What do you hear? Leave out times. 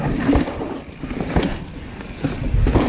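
Commencal Meta mountain bike descending a rocky trail.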